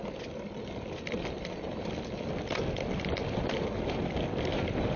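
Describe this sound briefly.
Cyclocross bike being ridden hard over bumpy grass: a steady rumble of knobby tyres and wind, with frequent sharp rattles and knocks as the bike jolts over the ground.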